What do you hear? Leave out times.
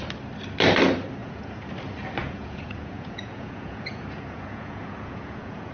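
Hand tools and an Ethernet cable being handled on a wooden desk while the cable is stripped for an RJ45 plug.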